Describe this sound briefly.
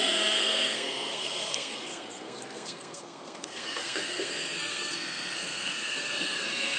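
Electric heat gun running, its fan whining and blowing hot air to drive water off a freshly washed motorcycle frame.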